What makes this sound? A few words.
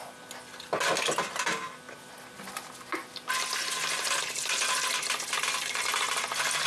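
pouring liquid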